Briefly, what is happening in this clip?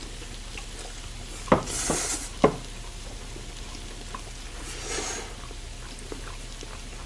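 Pork belly sizzling steadily on a hot grill plate.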